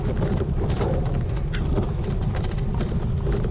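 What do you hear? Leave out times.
Wind rumbling steadily on the microphone while a cyclocross bike is ridden over rough ground, with frequent rattles and knocks from the bike over the bumpy course.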